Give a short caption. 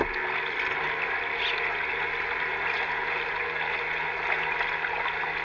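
Traxxas Spartan RC boat's brushless electric motor running on the water, with water rushing along the hull.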